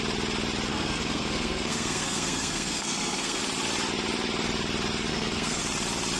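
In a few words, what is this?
circular saw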